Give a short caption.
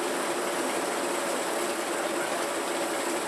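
Antique sawmill's engine power unit running at a steady speed, with a constant hum and no change in load.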